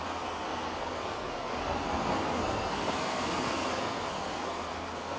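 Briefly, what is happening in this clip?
Ocean surf rushing and washing against the rocks of a narrow sea inlet.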